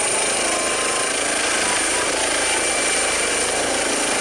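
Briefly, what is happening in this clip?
Helicopter sound for a toy helicopter: a steady whirring rotor noise with a thin high whine over it, unchanging throughout.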